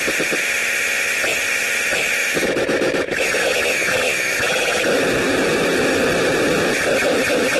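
Loud, harsh, distorted noise that runs on without a break in character, a dense hiss and buzz with pulsing texture, briefly dipping a little over two and a half seconds in.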